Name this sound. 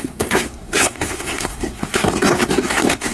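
cement mixing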